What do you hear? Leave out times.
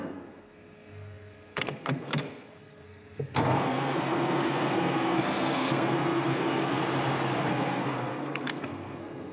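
Machine-shop work on steel plates: metal parts and tools clinking and knocking at irregular intervals.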